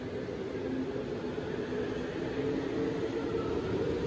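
Go-karts running around an indoor track: a steady drone with a low, even hum and no changes in pitch.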